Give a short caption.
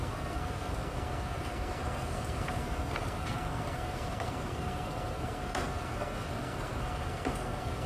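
Steady low rumble of room background noise with a faint constant hum, broken by a handful of short sharp clicks and taps.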